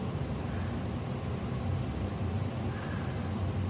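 Steady low room hum with no distinct events.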